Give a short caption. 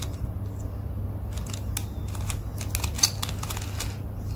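A plastic twisty puzzle cube being turned by hand: irregular clicks and clacks as its pieces snap through their turns, a few of them sharper and louder. A steady low hum runs underneath.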